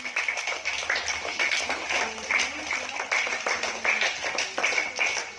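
Applause: a group of people clapping unevenly, the claps scattered and irregular, with a steady faint high tone beneath.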